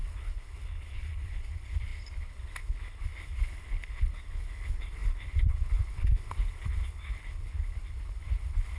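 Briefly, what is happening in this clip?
Wind buffeting the microphone of a paraglider's point-of-view camera through the launch: a heavy low rumble with a few loud thumps.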